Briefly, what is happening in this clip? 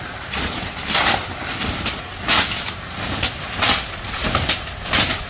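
A leafy branch being swung hard through the air again and again, each stroke a rustling swish.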